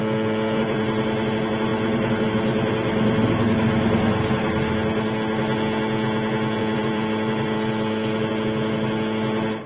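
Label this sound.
electrical hum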